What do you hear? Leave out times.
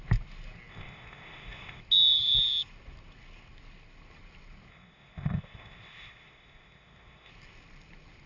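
Wind and water noise from a small boat out on open water, a low steady rumble with a few dull thumps.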